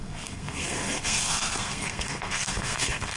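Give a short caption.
Pages of a thick collage journal, layered with paper cut-outs and stickers, being handled and turned: crinkling paper rustles and sharp little taps.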